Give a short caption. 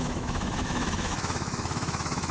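Tracked armoured ambulance's engine running with a steady low rumble.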